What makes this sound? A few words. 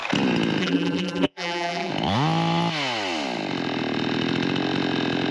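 chainsaw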